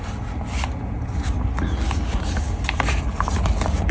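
Pages of a handmade paper bag scrapbook album being turned and handled: faint paper and cardstock rustling, with a few light clicks about three seconds in.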